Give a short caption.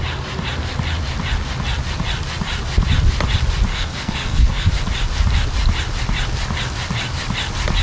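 Double-action hand pump, set to its double chamber, worked in repeated strokes to push air through a hose into an inflatable ring.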